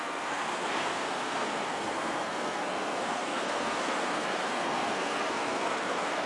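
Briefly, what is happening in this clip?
Small ocean waves breaking and surf washing onto the beach: a steady rushing noise.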